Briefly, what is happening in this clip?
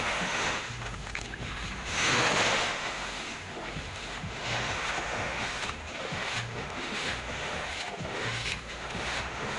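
Small waves washing and lapping on a pebble shore, with footsteps crunching on the pebbles at a walking pace.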